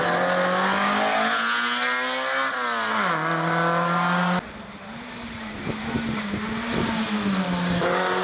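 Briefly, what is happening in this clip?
Rally car engines at full throttle on a closed stage, revving hard and climbing through the gears with a drop in pitch at each gear change.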